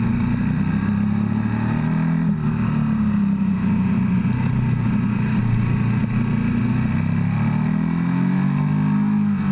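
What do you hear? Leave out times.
KTM 1290 Super Duke GT's V-twin engine at track pace, revving hard through the gears.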